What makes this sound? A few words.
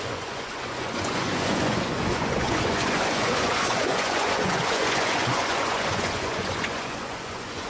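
ocean waves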